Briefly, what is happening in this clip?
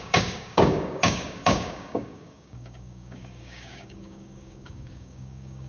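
Hand hammer nailing boards onto timber roof framing: two heavy knocks.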